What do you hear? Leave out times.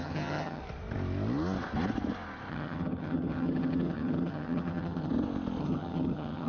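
2017 KTM 250 EXC two-stroke enduro bike engine revving up and down again and again as it is ridden over a rough, rutted trail, with the bike rattling and clattering over the bumps.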